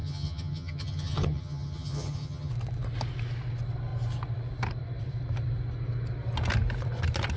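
A few sharp plastic clicks and rattles, more of them near the end, as gloved hands work a Toyota air mix damper servo motor loose from the heater case under the dash. A steady low hum runs underneath.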